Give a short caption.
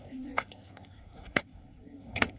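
Rough stones knocking against one another as they are lifted and set into a dry-stone wall.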